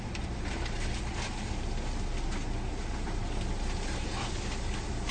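Hankyu 9000 series electric commuter train running at speed, heard from inside the car: a steady rumble of wheels on rail with scattered short clicks.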